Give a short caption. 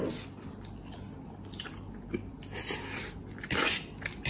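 A man eating spicy instant noodles with a fork.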